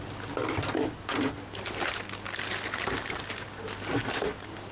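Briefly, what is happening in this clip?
Clear plastic wrapping crinkling and rustling in irregular crackles as large plastic model-kit parts are pulled out of their bags and handled in a cardboard box.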